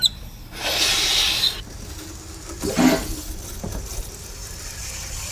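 Outdoor hose spigot being opened: a click, then about a second of loud hissing as water rushes through the tap and hose. A short knock follows, then water runs on with a fainter steady hiss.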